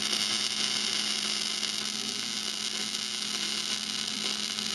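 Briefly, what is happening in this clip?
Arc welding a bead onto the steel reinforcement plate on the frame: a steady crackling hiss, with a steady low hum coming to the fore in a few stretches.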